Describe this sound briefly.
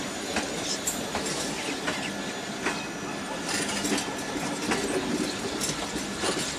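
Indian Railways passenger train running, heard from aboard a coach: a steady rumble with irregular clacks of the wheels over the rail joints.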